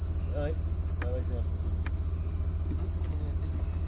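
Dense night chorus of crickets and other insects: a steady, unbroken high shrill, over a steady low hum.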